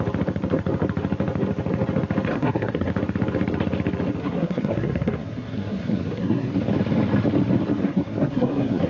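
Engine of a moving vehicle running steadily. The sound dips briefly about five and a half seconds in and then comes back a little louder.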